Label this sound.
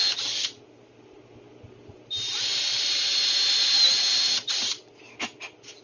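cordless drill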